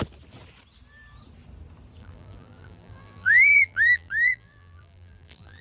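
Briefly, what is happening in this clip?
High, arched chirping calls in three loud bursts of two to four chirps each.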